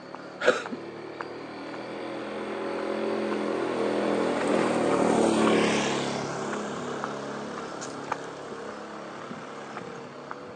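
A motor vehicle passes, its engine swelling over several seconds to a peak near the middle and then fading away. A sharp knock sounds about half a second in, with light footstep ticks.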